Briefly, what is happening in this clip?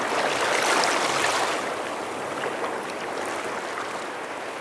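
Ocean surf breaking and washing up a beach: a steady rush of water that swells and eases in slow surges.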